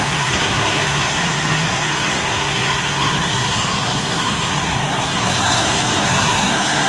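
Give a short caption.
Sonalika DI 750 diesel tractor engine running steadily under load while its hydraulics tip a loaded trailer.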